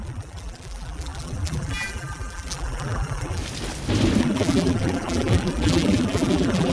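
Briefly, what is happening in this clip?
Rain and thunder, most likely a storm soundtrack: steady rain fading in.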